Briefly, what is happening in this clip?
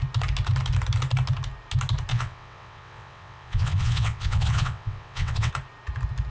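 Typing on a computer keyboard: quick runs of keystrokes, a dozen or so, separated by short pauses.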